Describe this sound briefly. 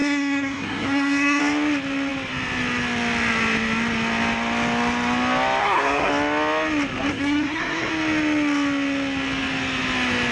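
Kawasaki ZX-6R's inline-four engine heard onboard at racing speed.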